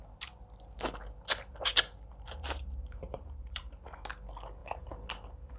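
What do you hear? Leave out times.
Close-miked chewing of a mouthful of egusi soup and fufu eaten by hand, with many short wet mouth clicks and smacks scattered irregularly throughout.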